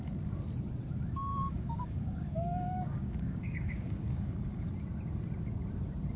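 Outdoor ambience: a steady low rumble, with a few faint, short whistle-like calls about one and a half to two and a half seconds in.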